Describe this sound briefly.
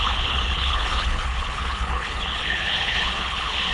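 Steady airflow rushing over an action camera's microphone on a paraglider in flight: a low rumble with a band of hiss above it.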